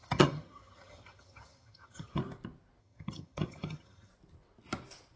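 A plastic lid set down with a sharp knock, then a plastic food container tipped over a ceramic bowl, thick leafy soup and chunks of beef dropping and sliding into the bowl with a series of soft thuds and knocks.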